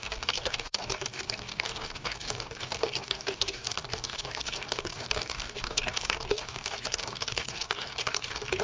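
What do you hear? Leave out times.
Steady trickling, flowing water, like a small stream, with a faint wavering tone underneath.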